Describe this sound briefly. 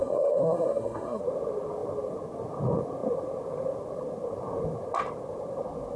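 Muffled underwater pool noise heard through a submerged camera's housing: a steady wash with a faint hum.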